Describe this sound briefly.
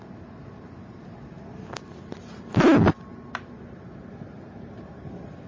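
Steady rumble of a moving train heard from inside the carriage.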